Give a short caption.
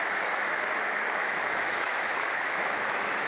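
Audience applauding, a dense and steady clapping that holds at the same loudness throughout.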